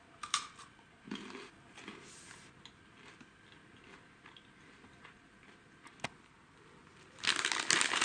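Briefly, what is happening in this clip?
Crinkly plastic snack packaging being handled, with scattered crackles and clicks.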